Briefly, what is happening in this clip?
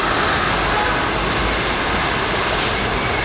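Passenger train's coaches rolling past on the rails: a steady, unbroken noise of wheels running on the track that holds its level throughout.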